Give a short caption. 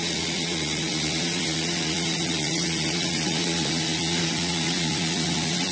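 Steady mechanical hum of milking-parlor machinery running.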